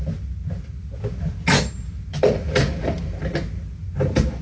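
A handful of irregular light knocks and clicks, the kind made by handling things or bumping an enclosure, over a low steady rumble.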